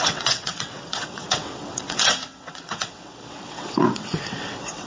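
Scattered light clicks and metallic knocks from parts of a Fox typewriter being handled and taken out, with a sharper knock about three and a half seconds in.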